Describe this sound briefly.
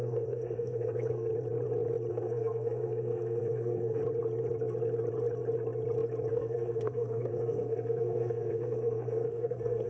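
Underwater ambience in a swimming pool: a steady low hum with a higher drone above it, with a few faint ticks.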